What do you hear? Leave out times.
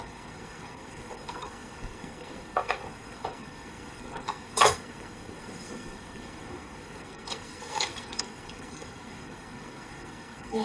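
Kitchen dishes and utensils being handled.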